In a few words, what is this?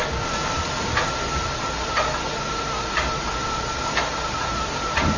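clock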